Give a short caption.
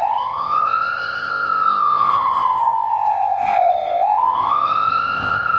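Emergency vehicle siren wailing: one tone rising and falling slowly in long sweeps, about two full rise-and-fall cycles after a falling start.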